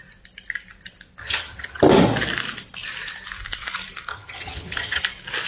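Clear plastic wrap crinkling and tearing as it is pulled off a rifle magazine, in irregular crackles, with one brief louder noise a little over one and a half seconds in.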